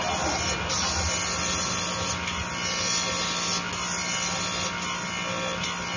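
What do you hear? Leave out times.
A small electric motor running steadily with a high hiss and a faint whine.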